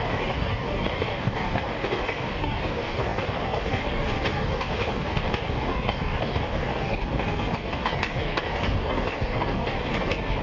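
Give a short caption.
Train rolling along the track, heard from aboard: a steady, loud rumble and clatter of wheels on rail.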